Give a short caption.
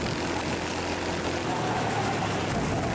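Rental go-kart engine heard from on board at full throttle, its pitch climbing slowly as the kart accelerates out of a corner and down the straight.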